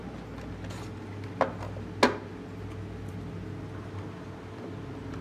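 Two sharp clicks, about half a second apart, from a clear plastic display case being handled as its cardboard sleeve comes off, over a steady low hum.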